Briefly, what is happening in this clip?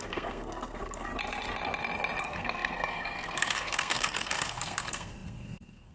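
Purple balls rolling and clattering down a wooden marble run, knocking against its wooden dowel pegs and rails.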